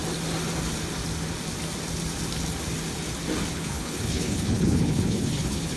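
Rain falling, with a low rumble of thunder that swells and fades about four and a half seconds in. A steady low hum runs underneath.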